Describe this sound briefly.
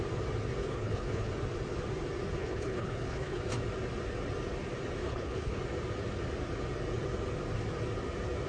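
Fendt 720 tractor heard from inside its cab, the engine idling steadily while the cab heater blower runs full bore, a constant rumble under an even rush of fan noise. A few faint ticks come through now and then.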